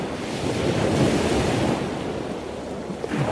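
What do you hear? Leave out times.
Ocean surf.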